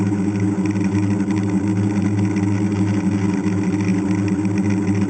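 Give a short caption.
DJI Flame Wheel F550 hexacopter's six brushless motors and propellers running with a loud, steady hum in flight, picked up close by the camera on the craft.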